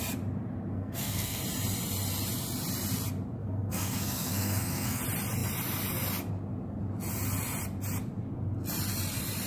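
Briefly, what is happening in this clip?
Aerosol can spraying fixative to set a soft pastel drawing. First come several short bursts with brief pauses.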